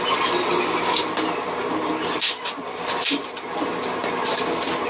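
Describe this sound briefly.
Chef's knife tapping and scraping on a cutting board while garlic is cleared and an onion is trimmed.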